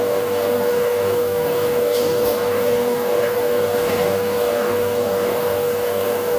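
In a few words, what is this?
vending machine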